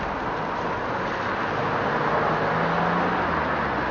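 Steady street traffic noise, an even rush of passing vehicles.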